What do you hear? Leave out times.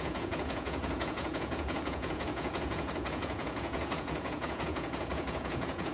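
CNY E900 computerized embroidery machine stitching a design, its needle going up and down in a fast, even rattle without pause. It is a test run after a repair for a dead machine whose needle would not rise (new power supply, rotary hook and bobbin case), and the machine is working without trouble.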